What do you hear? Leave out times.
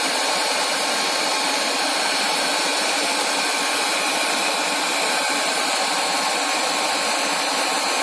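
A few light clicks.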